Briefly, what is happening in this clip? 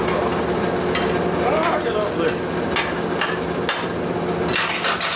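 Metal clanking on a steel welding table as hot steel plates are set down and a heavy angle iron is laid over them and clamped with locking C-clamps.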